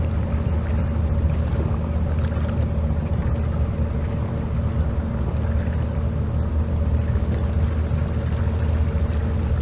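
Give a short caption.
Fishing boat's engine running steadily, a constant low drone with a few steady hum tones, as picked up underwater by a hydrophone.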